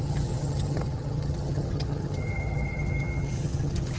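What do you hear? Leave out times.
Steady low hum of a car's engine and cabin, heard from inside the car as it idles and creeps in slow traffic.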